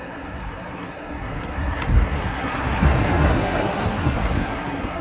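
A car driving past on the street. Its engine and tyre noise swells over a couple of seconds to a peak around the middle, then fades away.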